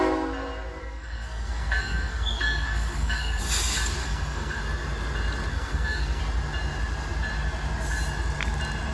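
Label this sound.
train horn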